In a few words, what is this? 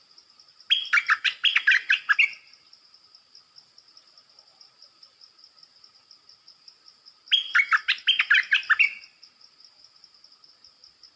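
bulbul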